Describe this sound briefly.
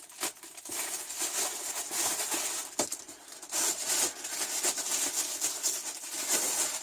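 Clear plastic bag crinkling and rustling as it is handled and pulled open by hand, with a few sharp crackles.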